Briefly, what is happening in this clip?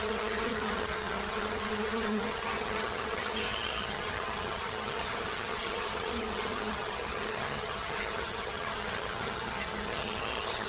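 Many honey bees buzzing as they fly around and feed at a feeder tray. The hum is steady, wavering in pitch as individual bees pass close.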